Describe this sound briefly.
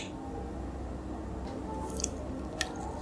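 Close-miked biting and chewing of a soft gummy candy (a Yupi gummy sandwich): squishy, sticky mouth sounds with a few sharp little clicks scattered through.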